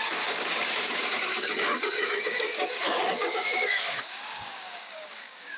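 DeWalt DWD520 corded drill in low speed driving a 4-1/4-inch hole saw into plywood. The motor comes on suddenly and runs loud and steady with the saw cutting for about five seconds. Then the sound falls in pitch and fades as the motor winds down.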